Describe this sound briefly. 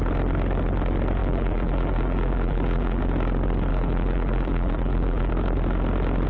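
Motorcycle engine running steadily while riding, with a strong low rumble.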